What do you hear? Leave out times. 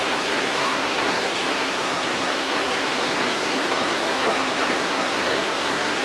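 Steady rushing and splashing of water in a shallow tank crowded with hybrid magur catfish fry, unchanging throughout.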